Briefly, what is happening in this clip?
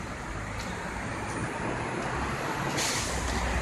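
Flatbed tractor-trailer carrying steel girders moving slowly past at close range: a low engine and tyre rumble that grows steadily louder.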